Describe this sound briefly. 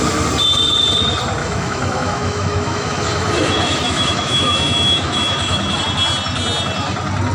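Busy roadside ambience: background chatter of a crowd and vehicles passing, with several short high-pitched horn toots.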